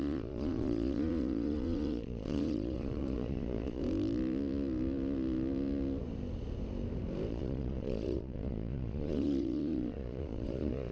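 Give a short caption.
Motocross dirt bike engine, heard from the rider's helmet, revving up and easing off over and over as it is ridden hard around a dirt track.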